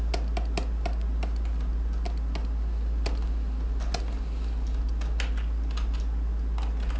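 Computer keyboard keys clicking irregularly in short runs and single taps, over a steady low hum.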